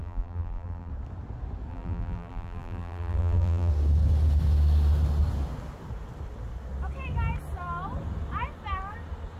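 A low rumble swells for a couple of seconds mid-way, then a high-pitched voice calls out in several short, bending cries near the end.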